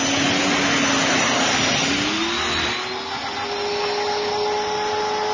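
Pressure washer running, its spray hiss dropping away about two and a half seconds in while the motor's whine rises in pitch and then holds steady: the washer is losing water pressure, which the user puts down to a tangled supply hose.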